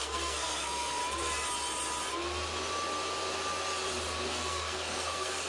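Table saw running while a wooden board is pushed slowly across the blade at an angle, scraping out a shallow cove cut one blade-height pass at a time. A steady motor whine and hum sit under the grinding hiss of the blade in the wood, and the sound stops near the end.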